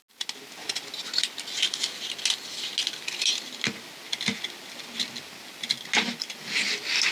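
Thin brass jewelry wire and its spool being handled: quiet, irregular light clicks and scrapes, the sharpest about halfway through, after a brief dropout at the very start.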